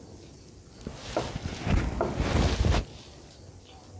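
Someone chewing a mouthful of stewed chicken gizzard: quiet, irregular mouth noises with a few soft thumps, starting about a second in and lasting about two seconds.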